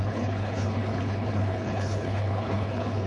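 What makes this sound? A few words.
machine hum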